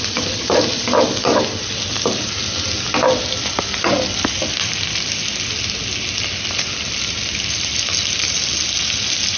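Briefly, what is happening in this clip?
Shallots, garlic, ginger and chili frying in melted butter in a nonstick pan, sizzling steadily. A wooden spatula stirs them, knocking and scraping against the pan many times.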